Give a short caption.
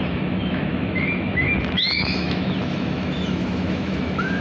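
A caged bulbul calling.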